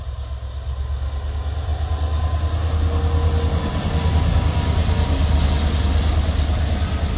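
Indian Railways WDG4D diesel-electric locomotive, whose EMD 16-710 two-stroke V16 gives a deep engine hum, passing with a freight train. The hum grows louder to a peak about midway as the locomotive draws level, then the rolling noise of the wagons follows.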